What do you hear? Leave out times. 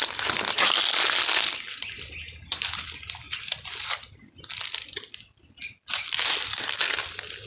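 Several bursts of crinkly rustling from something being handled close to the microphone.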